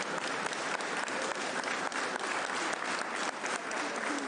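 Congregation applauding: a dense, steady round of many hands clapping.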